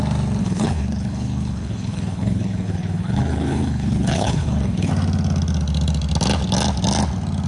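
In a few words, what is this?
ATV engine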